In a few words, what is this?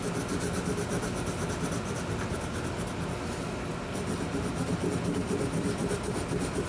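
crayon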